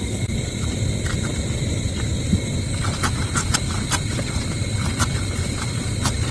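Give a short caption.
Wooden spatula stirring and folding a thick, sticky glutinous rice and coconut milk mixture in a stainless steel pan.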